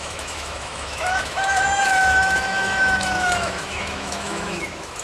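A rooster crowing once: a short opening note, then a long held final note that sags slightly in pitch as it ends.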